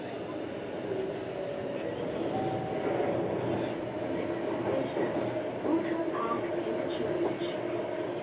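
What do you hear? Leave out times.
Alstom ONIX 1500 IGBT-VVVF traction system of a C751A metro train, heard from inside the carriage: several whining tones climb in pitch together as the train pulls away and accelerates.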